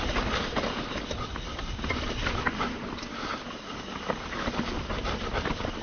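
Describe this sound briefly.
Mountain bike descending a rough dirt and gravel trail at speed: continuous tyre noise over loose stones and dirt, the bike rattling over the bumps, and wind rumbling on the microphone.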